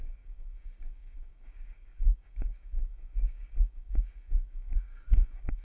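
Footfalls of someone walking while wearing or carrying a camera: a steady run of low thumps, about two or three a second, picked up through the camera mount. The strongest thump comes about five seconds in.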